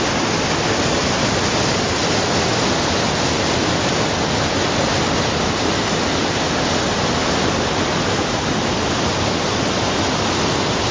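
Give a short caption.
Steady rush of a waterfall and white-water river rapids, an even, unbroken noise of falling water.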